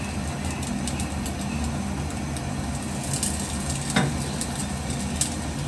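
A metal spatula and fork tapping and scraping a nonstick frying pan a few times while flipping small pancakes, over a steady low hum.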